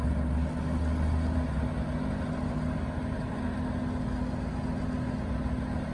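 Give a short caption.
Ford bucket truck engine running steadily to drive the Telsta SU36 aerial lift's hydraulics while the boom raises and extends the bucket.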